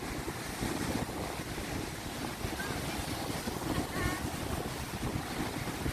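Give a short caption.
Wind buffeting the microphone in uneven gusts, over the steady wash of rough surf breaking on the beach.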